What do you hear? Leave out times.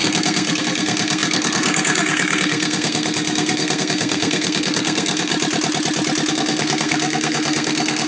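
Yanmar 2GM two-cylinder marine diesel engine running steadily on a test stand, a rapid, even beat of firing pulses.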